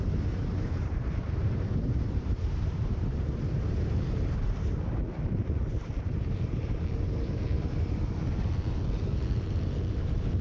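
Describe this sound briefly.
Steady wind rush buffeting the microphone on a moving motorcycle, with the bike's engine running underneath as a faint steady hum.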